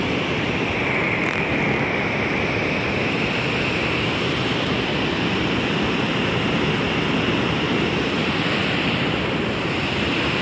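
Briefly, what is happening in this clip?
Steady, unbroken rush of a large waterfall and the white-water rapids below it, Upper Mesa Falls on the Henrys Fork of the Snake River.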